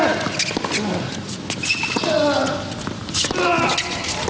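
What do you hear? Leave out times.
Tennis rally on a hard court.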